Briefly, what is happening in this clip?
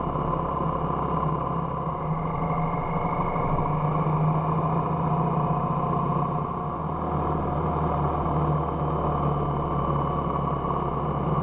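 Harley-Davidson Softail Heritage V-twin engine running steadily at road speed, heard from the bike itself.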